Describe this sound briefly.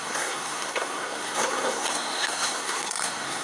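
Outdoor ambience with an insect buzzing, and many faint sharp ticks and clicks scattered through it.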